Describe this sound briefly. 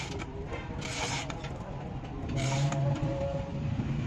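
Manual chain hoist being worked to hold a truck axle housing in a press.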